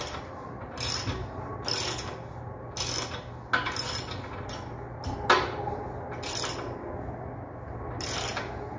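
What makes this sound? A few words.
ratchet wrench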